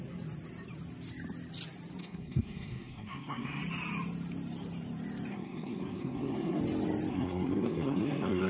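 A rooster crows once, for about a second, roughly three and a half seconds in, after a single sharp tap. From about halfway on, a steady engine hum grows louder toward the end.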